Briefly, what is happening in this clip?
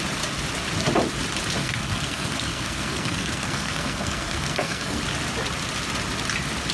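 Hail falling during a night hailstorm onto concrete, brick and mulch: a steady hiss dotted with sharp clicks of single hailstones striking hard surfaces, a few louder than the rest.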